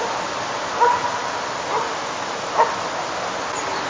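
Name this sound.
animal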